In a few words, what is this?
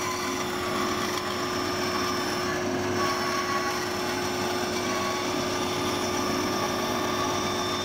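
bandsaw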